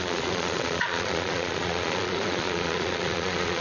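Steady sizzle of browned onions and red spice masala frying in hot oil in a large aluminium cooking pot, with a single knock about a second in.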